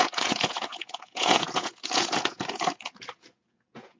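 Foil wrapper of a baseball card pack being crinkled and torn open by hand, in loud crackly bursts that stop about three seconds in. A few faint ticks follow near the end.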